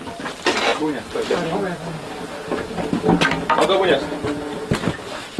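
Men's voices talking, with several sharp knocks and clatters in between.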